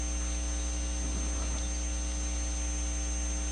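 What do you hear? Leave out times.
Steady electrical mains hum, with a faint high steady whine above it.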